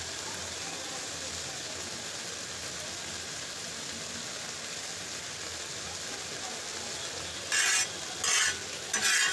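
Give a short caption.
Steady frying sizzle on a hot iron tawa, with a few single sharp clicks of a steel spatula against the pan.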